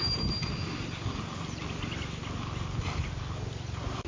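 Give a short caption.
Cow being milked by hand: streams of milk squirt rhythmically into a steel pail of frothy milk.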